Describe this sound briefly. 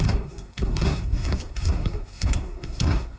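Close-up eating sounds: chewing and fingers working food.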